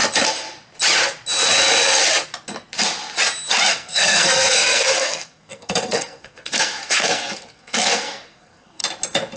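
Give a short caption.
Cordless drill/driver backing out the screws that hold the cover plates over a two-stroke leaf blower's muffler.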